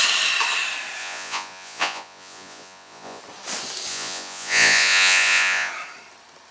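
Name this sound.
breathing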